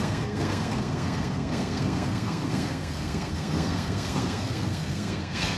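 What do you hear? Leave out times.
Small dragon kiddie roller coaster running its track: the train of cars rumbling and clattering along the steel rails, with many small clicks and knocks.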